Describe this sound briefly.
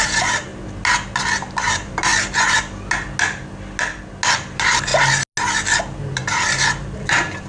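Metal spoon stirring honey and butter in a stainless steel saucepan, scraping and clinking against the pan.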